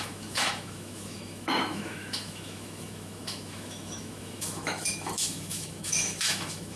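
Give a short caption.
Cutlery and crockery clinking at a meal: spoons and forks tapping on plates and tea cups in scattered sharp clicks.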